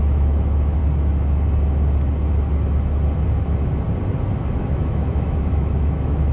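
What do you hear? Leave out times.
Steady in-flight noise inside an Airbus A320 cockpit: constant airflow and engine noise with a deep, even hum underneath.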